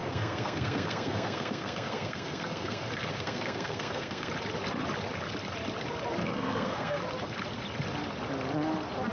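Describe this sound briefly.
Chickens calling with short, repeated notes around horses at a feeding trough, over a steady outdoor hiss.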